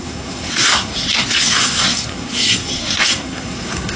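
Sheets of printed paper rustling in a few short brushes as pattern pages are sorted and handled.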